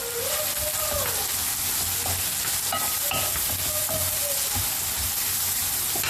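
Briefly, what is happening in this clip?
Sliced onions frying in a nonstick pan, stirred with a wooden spatula: a steady sizzle broken by occasional sharp knocks and scrapes of the spatula against the pan.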